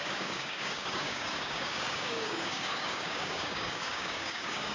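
Heavy downpour with hail falling on a concrete yard: a dense, steady hiss.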